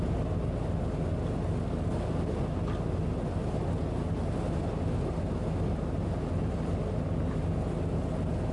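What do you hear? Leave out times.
Strong wind buffeting the microphone, a steady low rumble, over the wash of a choppy, whitecapped sea.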